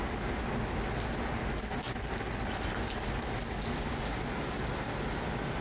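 A slice of foie gras sizzling steadily as it gets a hard sear in a hot sauté pan over a gas flame. There is a faint tick about one and a half seconds in.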